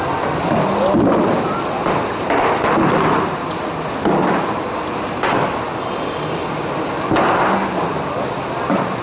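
Steady rushing noise at a burning shop front, broken by short, sharp bangs and knocks every second or so at irregular intervals.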